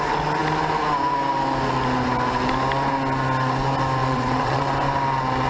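Racing go-kart's 100cc two-stroke engine running hard on track, heard from the kart itself, its pitch holding fairly steady with slight rises and dips. The sound cuts in suddenly right at the start.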